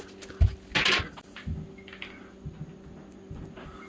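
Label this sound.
handling noise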